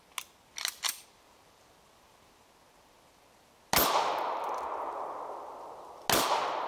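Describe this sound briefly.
A few light clicks.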